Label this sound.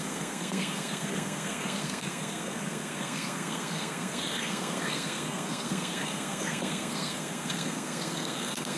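crow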